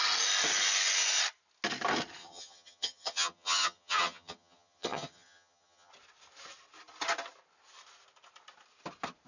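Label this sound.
jigsaw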